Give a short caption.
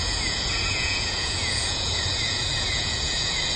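A steady chorus of insects chirring in fast, even pulses, over a low rumble.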